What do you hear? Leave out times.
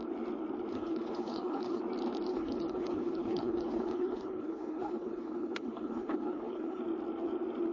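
Bicycle riding noise picked up by a handlebar-mounted action camera: steady tyre-on-pavement and vibration noise, with a few sharp clicks and rattles from bumps in the road.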